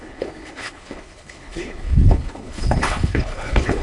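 Footsteps climbing wooden stair treads: a quiet first half, then several heavy steps about half a second apart starting about two seconds in.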